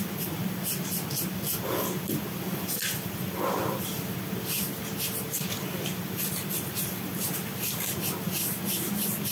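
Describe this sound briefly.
Paintbrush bristles dabbing and stroking gouache onto paper: many faint, short scratchy strokes in quick succession.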